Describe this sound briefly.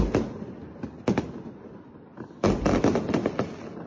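Aerial fireworks going off in quick succession: loud bangs with dense, rapid crackling from the bursting shells.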